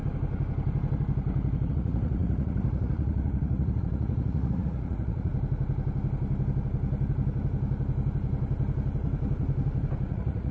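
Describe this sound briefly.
Ducati Multistrada motorcycle engine running at low revs, a steady throb as the bike is ridden slowly.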